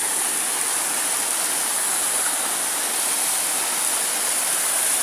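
Waterfall pouring over granite rocks into a pool: a steady, even rush of falling water.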